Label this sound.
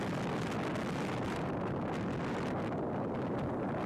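wind noise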